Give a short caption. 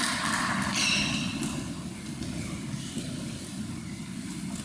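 Audience applauding.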